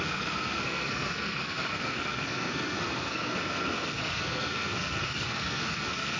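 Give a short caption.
Heavy wind noise on a camera riding on a fast-moving motorcycle, with the bike's engine running underneath.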